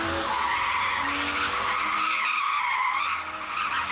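BMW saloon drifting, its tyres squealing in a wavering screech over the engine running hard.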